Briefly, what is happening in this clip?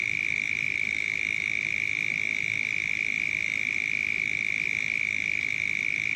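A chorus of frogs calling, merged into one steady, unbroken high-pitched trill, over a faint low rumble.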